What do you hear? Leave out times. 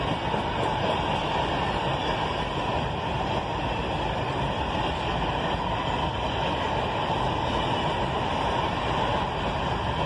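A freight train's hopper wagons rolling past close by: a steady, unbroken noise of steel wheels running on the rails.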